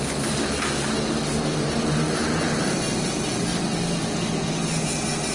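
LEGO Mindstorms NXT servo motor running steadily as the printer's rollers feed in a sheet of paper.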